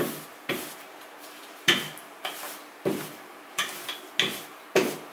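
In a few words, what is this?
rolling pin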